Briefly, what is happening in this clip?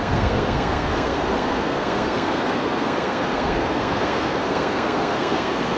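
Duhangan river in flood, muddy water rushing over boulders in a steady, even noise.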